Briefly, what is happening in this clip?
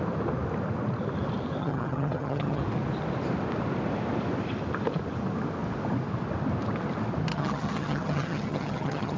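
Steady wash of sea water and surf noise, with wind rumbling on the microphone.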